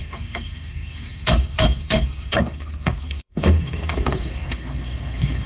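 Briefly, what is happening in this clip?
Water running, with sharp knocks and clatters coming in short quick runs.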